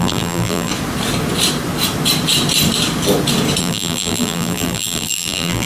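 Metal flexible-conduit coupling being unscrewed and taken apart by hand: light scraping and clicking of the metal parts against each other, with a louder cluster of metallic clicks a little after five seconds in.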